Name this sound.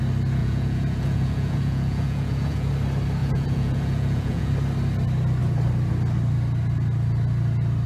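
UTV engine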